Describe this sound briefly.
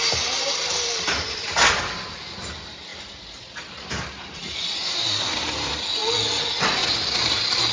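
Angle grinder with a hoof-trimming disc grinding a cow's hoof.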